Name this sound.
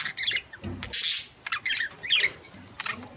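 budgerigar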